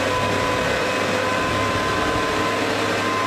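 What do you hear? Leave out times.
A small electric motor whirring steadily with a constant whine.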